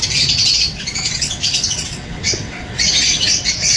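A flock of caged pet birds chirping and chattering with shrill, busy calls, easing off briefly about two seconds in and then picking up again.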